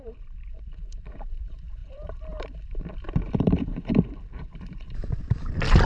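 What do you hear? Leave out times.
Sea water sloshing and splashing around an action camera held at the waterline.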